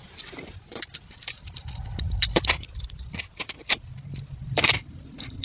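Fingerboard trucks and tiny screws being worked with a small screwdriver: scattered light clicks and small metal rattles, a few sharper clicks about two, three and a half and four and a half seconds in, over a low background rumble.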